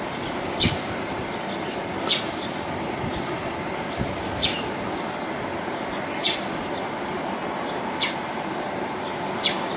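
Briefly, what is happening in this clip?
Steady high-pitched insect chorus in summer greenery.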